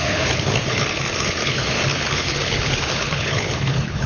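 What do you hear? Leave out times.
Electric hand mixer running steadily, its beaters whisking cake batter in a glass bowl.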